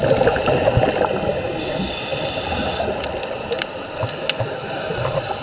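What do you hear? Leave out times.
Scuba diver breathing through a regulator underwater.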